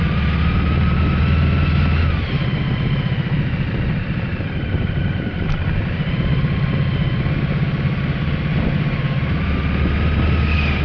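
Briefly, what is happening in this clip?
On-board sound of a Ducati Multistrada 1200S's L-twin engine riding at low to moderate speed, its revs repeatedly rising and falling through gear changes over a steady low rumble and road noise.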